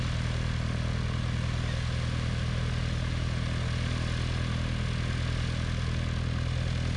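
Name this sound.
light aircraft engine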